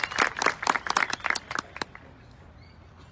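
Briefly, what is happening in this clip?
Crowd applauding and cheering, many hands clapping with whoops and shouts.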